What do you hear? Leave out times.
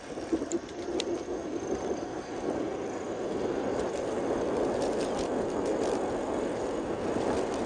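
Wind rush and road noise from a bicycle in motion on a paved road.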